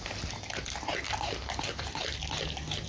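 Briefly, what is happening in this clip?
A dog gnawing at a whole raw cow tongue: a run of irregular, wet smacks and clicks of its jaws and teeth on the meat.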